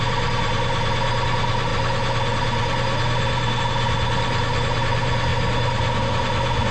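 Metal lathe running steadily, its spindle turning a metal shaft while a center drill held in a tailstock drill chuck is fed by hand into the end of the shaft.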